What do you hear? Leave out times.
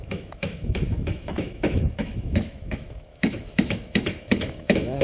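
Footsteps of a person and a dog walking on a concrete sidewalk: a quick, irregular run of clicks and taps over a low rumble.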